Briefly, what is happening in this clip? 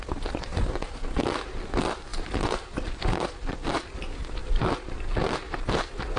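Close-miked crunching of frozen matcha ice being bitten and chewed.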